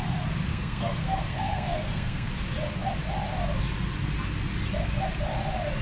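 A dove cooing faintly in repeated phrases about every two seconds, each two short notes followed by a longer one. A small bird gives a quick run of high chirps about two and a half seconds in.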